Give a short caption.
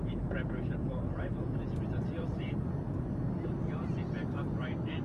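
Steady cabin rumble of a Boeing 737 MAX 8 in flight, with a cabin-crew announcement coming over the cabin speakers above it.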